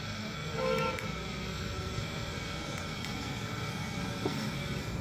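Steady low background rumble with a few light clicks from the keys of a Jio F30C keypad phone being pressed.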